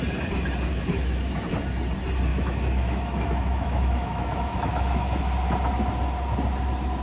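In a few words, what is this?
steam train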